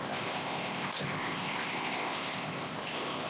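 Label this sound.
ocean waves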